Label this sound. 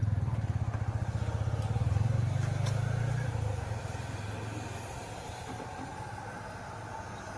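engine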